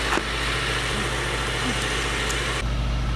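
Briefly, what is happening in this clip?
Sport motorcycle engine idling steadily, heard close from the bike the rider sits on.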